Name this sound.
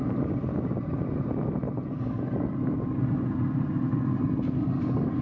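motor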